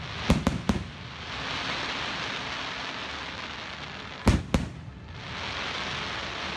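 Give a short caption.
Aerial fireworks shells bursting.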